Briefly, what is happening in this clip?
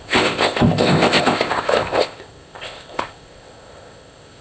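Rustling and clattering as a cardboard box of metal film reels is rummaged through and a reel is lifted out, in several short bursts.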